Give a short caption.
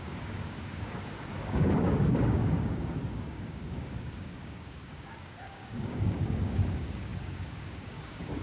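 Thunderstorm: heavy rain hissing steadily on the paving.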